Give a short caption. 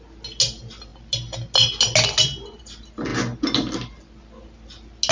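Ice cubes put one at a time into a glass mason-jar mug, each landing with a clink against the glass. About ten clinks come at uneven intervals, a few ringing briefly.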